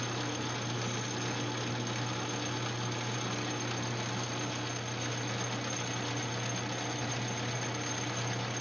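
Small metal lathe running steadily, its motor humming with a thin high whine, as the chuck turns a Delrin bar whose end is being faced and center-drilled.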